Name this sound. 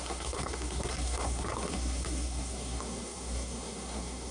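leaf litter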